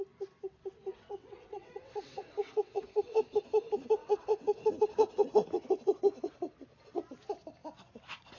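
Chimpanzee pant-hoot greeting: a fast run of short breathy hoots, several a second, building in loudness to a peak past the middle, then breaking up and tapering off near the end.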